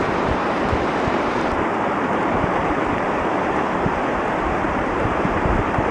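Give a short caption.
Steady rush of running water from a small mountain stream springing out of a limestone cliff face.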